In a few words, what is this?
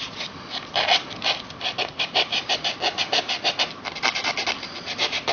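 nail file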